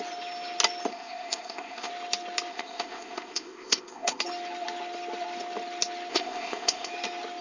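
Kitchen knife cutting up a small watermelon on a wooden cutting board: irregular sharp knocks of the blade meeting the board, one or two a second, over a steady low hum.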